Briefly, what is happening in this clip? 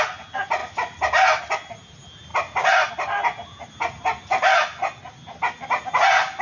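Chicken cackling 'petok-petok' over and over.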